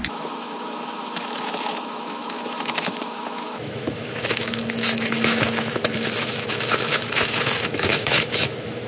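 A taped cardboard package being torn open by hand, with tearing and crinkling of its tape and wrapping, most of it in the second half. A single click about two and a half seconds in.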